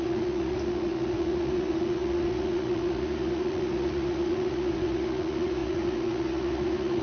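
A steady, unbroken pure tone held at one pitch, with a faint low hum beneath it.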